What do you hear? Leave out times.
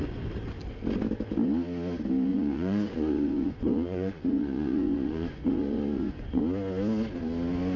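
Off-road dirt bike engine being ridden hard, its pitch climbing and dropping again and again as the throttle is opened and closed, with knocks and clatter from the bike over the bumps.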